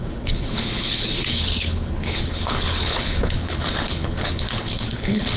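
Large diamond painting canvas sheet rustling and crinkling as it is handled and shifted on the table, with scattered light papery clicks.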